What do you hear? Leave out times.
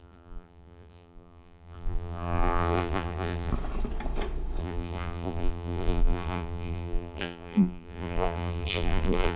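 Close-miked chewing of a mouthful of spiced rice eaten by hand, full of small clicks.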